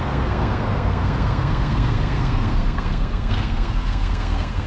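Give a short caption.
Street traffic.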